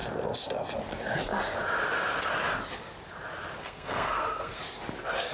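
A person breathing deeply in and out while pressure is applied to the back, with two short sharp clicks in the middle of the stretch.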